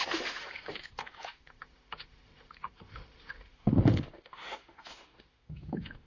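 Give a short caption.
Water splashing and sloshing against a fishing kayak's hull in irregular bursts, with knocks from gear being handled aboard.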